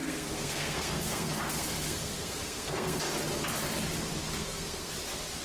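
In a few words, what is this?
elevator door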